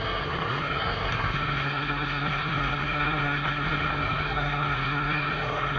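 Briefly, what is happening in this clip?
Motorcycle engine heard from on board while riding, with wind and road noise.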